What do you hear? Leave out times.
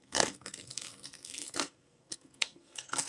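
Blue painter's tape being peeled off a painted wooden box in two long ripping pulls.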